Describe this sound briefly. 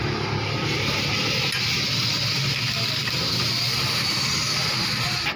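Running vehicle engine and traffic noise.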